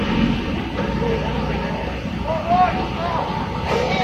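Steady machinery hum from a concrete mixer truck and concrete pump running at a distance. Indistinct voices talk over it in the second half.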